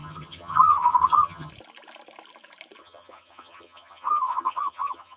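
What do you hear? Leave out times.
Zebra dove (perkutut) cooing.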